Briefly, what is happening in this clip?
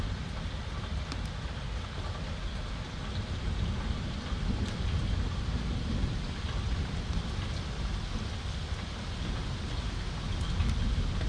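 Steady rain falling, with low rumbles of thunder swelling a few times.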